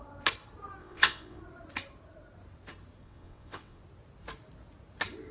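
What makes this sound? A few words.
garden tool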